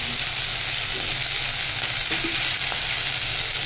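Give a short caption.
Food sizzling as it is stir-fried in a steel kadai, a steady hiss, with a slotted metal spatula stirring and clinking sharply against the pan a few times.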